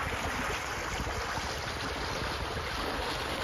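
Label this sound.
stream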